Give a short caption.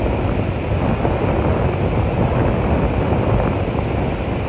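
Ocean surf washing onto a sandy beach, mixed with wind buffeting the microphone, as a steady rushing noise.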